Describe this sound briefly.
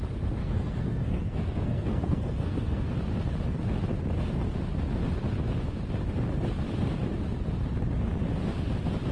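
Steady, loud wind rumble on the microphone of a vehicle driving along a road, with no breaks or sudden events.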